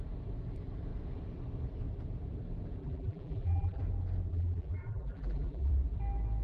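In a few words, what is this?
bus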